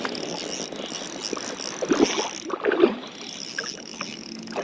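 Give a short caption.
A large hooked trout thrashing and splashing at the water's surface while being played in close to the bank, in irregular bursts of splashing.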